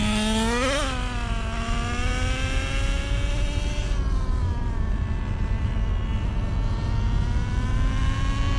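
Traxxas Nitro Rustler's TRX 2.5 nitro engine running hard on a fresh glow plug, pulling at top speed without dying out. Its high whine climbs to a peak about half a second in, then sinks in pitch and loudness over the next few seconds and climbs again near the end.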